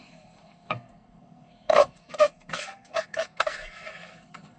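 A serving spoon scraping and clinking against a metal saucepan as food is dished out into bowls: one knock about a second in, then a quick run of clinks and scrapes through the middle.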